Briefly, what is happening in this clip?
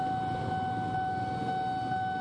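Railway level-crossing warning signal sounding a steady high tone without a break, over the low rumble of idling motorcycle and car engines waiting at the crossing.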